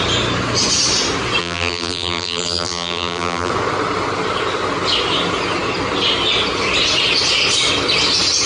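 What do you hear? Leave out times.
Birds chirping in the background, many short irregular chirps, over a steady low hum.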